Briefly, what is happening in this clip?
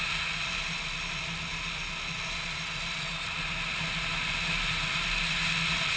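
Motorcycle engine running steadily under way.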